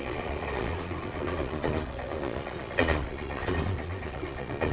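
Interior sound of the Nagano Electric Railway Yukemuri, an ex-Odakyu Romancecar electric train, running along the line: steady wheel and motor noise with a few knocks as the wheels pass over the track, the loudest about two and a half seconds in.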